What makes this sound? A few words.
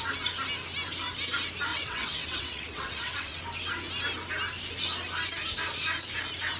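zebra finch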